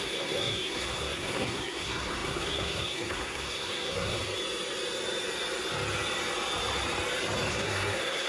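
Electric hand mixer running steadily at a constant pitch as its beaters whip cream-cheese cheesecake batter, blending in an egg. It shuts off at the very end.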